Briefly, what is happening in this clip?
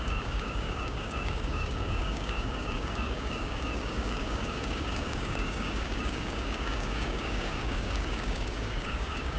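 Steady rain falling and dripping off the edge of a thatched roof, with a faint steady high-pitched tone running underneath.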